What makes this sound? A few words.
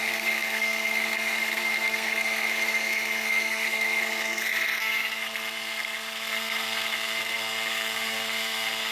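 heat gun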